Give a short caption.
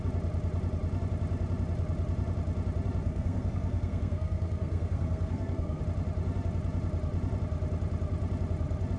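Motor scooter engines idling while stopped in traffic: a loud, steady low engine hum that does not change.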